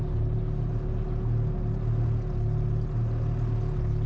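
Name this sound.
outboard motor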